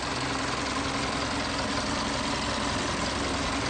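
Isuzu Elf truck's diesel engine idling steadily with a light clatter, heard directly from the open engine bay.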